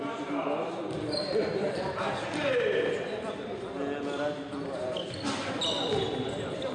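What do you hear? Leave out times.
Futsal game in a large sports hall: the ball thudding on the wooden floor, players calling out and footsteps, all with a hall echo. Several short high squeaks, typical of shoes on hardwood, come through at intervals.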